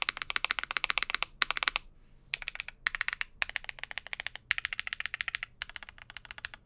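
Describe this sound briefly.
Mechanical keyboard fitted with factory-lubed Akko V3 Pro switches being typed on.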